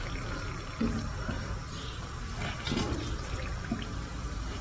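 Hot oil sizzling and bubbling around a breadcrumb-coated bread round deep-frying in a pan, with a few faint knocks.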